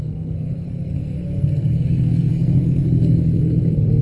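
Off-road motorcycle engines running as the bikes come down the track, a steady low engine note growing louder from about one and a half seconds in as they approach.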